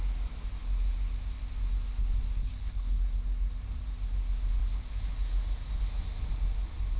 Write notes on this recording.
On the coast, Sound of the waves